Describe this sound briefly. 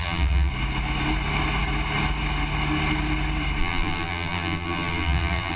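ATV engine running under way on a muddy trail, its revs dipping and rising again several times as the throttle is eased off and opened up, over a steady low rumble.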